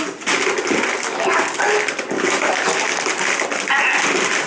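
Paper, card and plastic candy wrappers rustling and crinkling as hands rummage through a gift box, with brief small-child vocal sounds and a sharp tap near the end.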